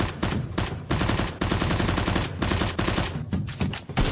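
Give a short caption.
Sustained rapid automatic gunfire, long bursts of shots in quick succession, with short shouts from the fighters now and then.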